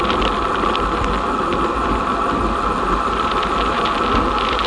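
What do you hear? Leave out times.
Bicycle rolling at speed: steady wind rush on the bike-mounted camera's microphone with tyre noise from the grooved asphalt, a steady hum and fine crackle.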